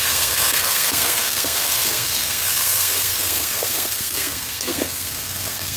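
Chopped onion sizzling in hot oil in a kadai with a tempering of bay leaf and cumin, stirred with a steel spatula that scrapes and ticks against the pan. There is one sharper knock about four and a half seconds in, and the sizzle eases a little near the end.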